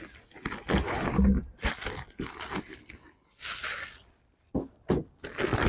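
Thick clear plastic bags wrapped around new leather boots crinkling and rustling in irregular bursts as the boots are pulled out of their cloth boot bag.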